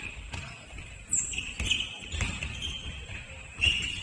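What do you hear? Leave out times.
Basketball game play in a gym: a ball bouncing on the court with repeated short sneaker squeaks and faint voices in the hall's echo.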